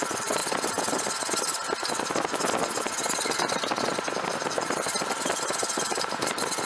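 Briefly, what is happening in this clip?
Hand file rasping across a forged steel railroad spike clamped in a bench vise, in steady repeated strokes.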